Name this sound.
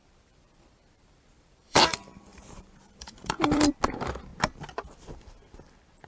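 air rifle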